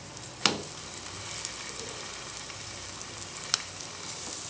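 Coconut poli (obbattu) rounds sizzling gently in ghee on a hot iron dosa tawa, with two short sharp clicks, one under a second in and one later, as the pan is handled and another round is laid on.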